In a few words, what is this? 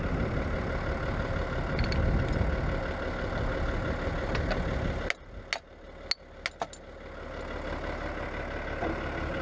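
tractor engine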